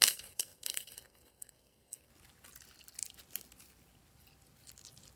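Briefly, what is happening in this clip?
Glossy slime being pressed and worked by hand, crackling and clicking as trapped air pops.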